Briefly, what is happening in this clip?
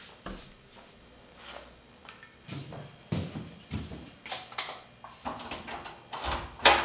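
Household handling sounds.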